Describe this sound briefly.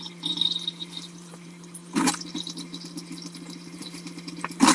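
Kitchen tap running with a steady hum as raw chicken liver is rinsed under it and laid out on paper towels. Three sharp knocks come through it.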